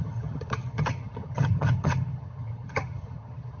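A plastic bucket being emptied of damp espresso grounds into a broadcast spreader's plastic hopper: a string of sharp knocks and thuds as the bucket and clumps of grounds hit the hopper. The loudest are three knocks in quick succession about one and a half seconds in.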